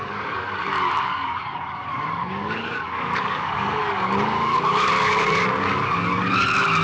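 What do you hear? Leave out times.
Drift cars sliding through a corner in tandem: engines revving up and down over continuous tyre squeal.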